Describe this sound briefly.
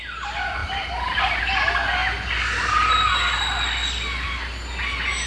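A chorus of many birds singing and calling at once: overlapping chirps and whistles sliding up and down in pitch, over a low steady rumble.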